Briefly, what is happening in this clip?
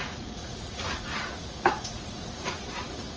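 Knife cutting a tomato on a cutting board: a few light, separate taps of the blade against the board.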